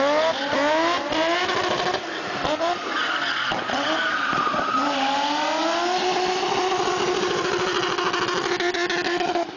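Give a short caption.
A drift car doing burnout spins: its engine revs up and down again and again over the squeal of spinning tyres.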